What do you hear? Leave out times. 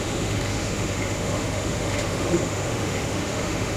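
Outdoor ambience.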